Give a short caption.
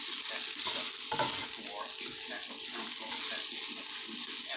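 Diced onions and green chillies sizzling in hot oil in a pan, stirred with a wooden spatula that scrapes and knocks against the pan bottom in short irregular strokes over a steady hiss.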